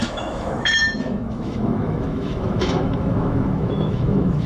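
Hand tools clinking in a metal toolbox drawer as they are rummaged through: two short ringing metallic clinks in the first second, then a few faint clicks over a steady low hum.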